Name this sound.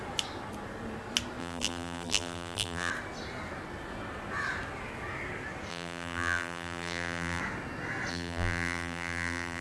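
kitten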